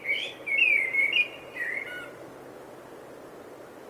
Birds, Hebrew University, Mount Scopus.
25 March 2019, 15:30